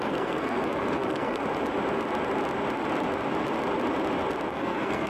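Steady rushing road noise from a car travelling at expressway speed: tyres on the pavement and wind.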